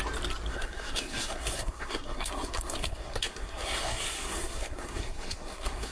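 Close-miked biting and chewing of grilled meat pulled off bamboo skewers, a dense irregular run of small sharp clicks and crackles.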